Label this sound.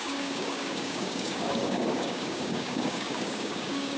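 rain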